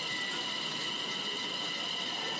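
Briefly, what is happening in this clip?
Cicadas in a continuous chorus: a steady, shrill, high-pitched drone that does not break or change.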